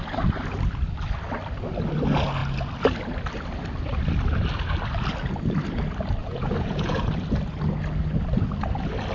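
Canoe paddles dipping and pulling through choppy water, with water slapping the hull, a splashy stroke every couple of seconds. Wind buffets the microphone underneath.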